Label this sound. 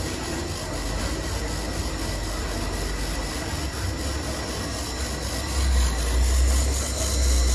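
laser welder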